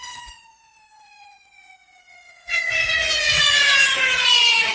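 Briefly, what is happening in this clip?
Fire truck siren wailing.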